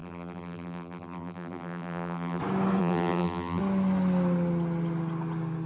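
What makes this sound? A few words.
car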